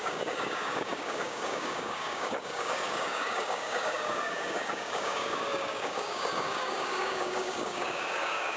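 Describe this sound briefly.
Electric commuter trains (JR E233-series, Keihin-Tohoku Line) passing over a level crossing, one after another in opposite directions, with wheels clattering over the rail joints and some wheel squeal, under the steady ringing of the crossing's warning bell.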